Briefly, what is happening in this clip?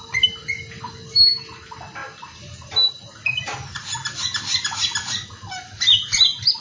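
Asian glossy starling (cucak keling) singing continuously in full voice.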